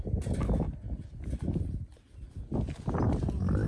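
A camel at very close range making sounds into the microphone, irregular and coming and going, loudest about three seconds in.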